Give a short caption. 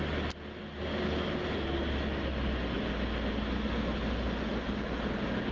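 Jet engines of a large twin-engine airliner taxiing at low thrust: a steady rushing noise over a low hum.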